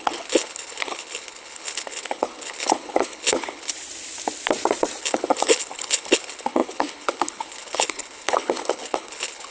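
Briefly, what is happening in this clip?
Irregular sharp taps and light patters, coming singly or in short clusters of a few, with a faint steady high tone underneath.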